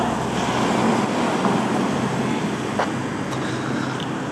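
Steady outdoor background noise: a constant rushing hum with a faint tap about two and a half seconds in.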